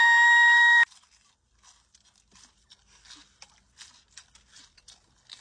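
A loud high-pitched squeal that rises in pitch, is held for about a second, then cuts off. Then faint crunching and chewing as a man bites into a crispy fried chicken tender.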